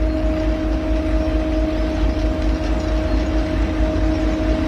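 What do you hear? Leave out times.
T458 diesel locomotive running as it approaches slowly with a fuel train: a steady engine drone over a low rumble, growing slightly louder.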